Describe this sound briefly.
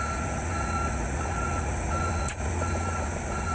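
Komatsu D31EX crawler dozer backing up.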